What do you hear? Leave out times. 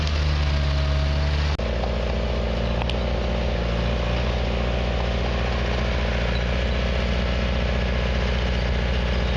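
Bandit tracked stump grinder's engine running hard while its cutter wheel grinds a stump into chips.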